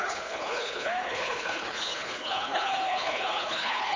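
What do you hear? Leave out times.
Live sound of a basketball game in a gymnasium: a basketball being dribbled on the hardwood, with players' and spectators' voices carrying and echoing around the hall.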